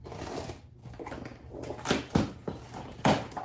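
A small cardboard box being opened by hand: cardboard scraping and tearing, broken by several short, sharp knocks, the loudest about two and a half seconds in.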